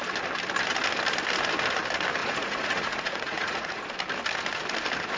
Rain Hitting Window [1]
Rain hitting the window.
(I’m a student and would love to upgrade my audio gear, so if you like/download any of my audio then that would be greatly appreciated! No worries if not).
Looking for more audio?
field-recording, weather, nature, rain, rain-hitting-window, pouring-rain